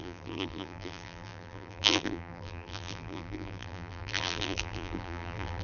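Corrugated plastic wire loom and an oily wiring harness rustling and crinkling as they are handled and pulled apart by hand, with a sharp crackle about two seconds in and a longer scraping rustle a little after four seconds.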